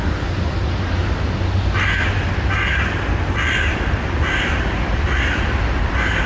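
A crow cawing six times, the calls evenly spaced a little under a second apart, over a steady low rumble.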